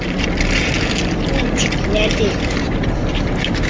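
Steady hum inside a car's cabin, with a few faint clicks and a brief quiet voice about two seconds in.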